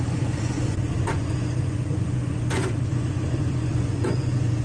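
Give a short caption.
An engine idling steadily, a low even hum, with several sharp clicks scattered through.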